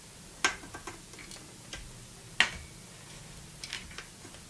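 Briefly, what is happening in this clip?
Irregular light clicks and taps of a bicycle V-brake arm and brake pad being handled and positioned by hand, over a steady low hum.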